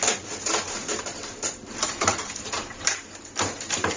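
Irregular quick clicks and crackles of dry güllaç pastry sheets being handled and laid into a dish of sweetened milk.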